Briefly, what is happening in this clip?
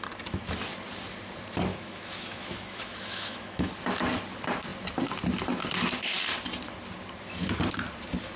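Hands taking apart a DeWalt DCH273 cordless rotary hammer: irregular clicks, knocks and clinks of its plastic housing and metal parts against a wooden tabletop, busiest in the first two-thirds.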